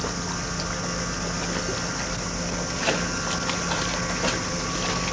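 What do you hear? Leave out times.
Boat engine running at a steady hum, heard over constant tape hiss, with scattered small clicks and splashes.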